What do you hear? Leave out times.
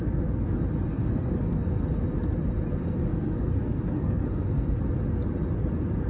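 Steady cabin roar of an Airbus A321 on final approach, heard from a window seat over the wing: airflow noise over the extended landing gear and flaps, together with the IAE V2533 engines, with a steady low hum underneath.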